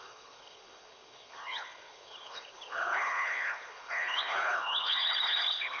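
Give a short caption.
Crows cawing again and again.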